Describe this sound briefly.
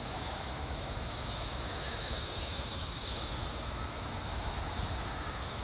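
A chorus of Brood X periodical cicadas.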